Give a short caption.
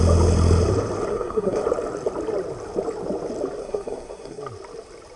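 A boat's engine heard underwater.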